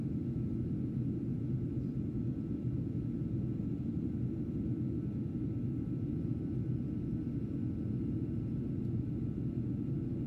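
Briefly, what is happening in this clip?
Steady, low cabin noise of a Boeing 737 jet airliner in flight on its descent: engine and airflow noise heard from inside the cabin, with a faint steady whine above it.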